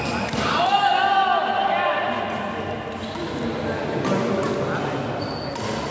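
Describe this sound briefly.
Badminton rackets hitting a shuttlecock again and again during a doubles rally, heard as scattered sharp hits, over almost continuous talking from people in the hall.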